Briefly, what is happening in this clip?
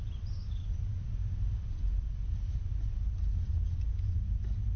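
A steady low rumble throughout.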